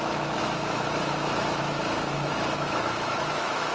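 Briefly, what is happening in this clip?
Yamaha YFZ450R quad's single-cylinder four-stroke engine running steadily.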